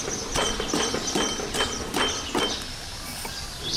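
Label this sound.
kitchen utensil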